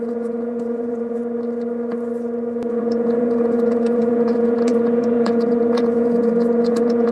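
A small craft knife whittles a wooden lure body, its blade giving faint, scattered clicks and scrapes as it takes off shavings. A steady electrical hum sits under it.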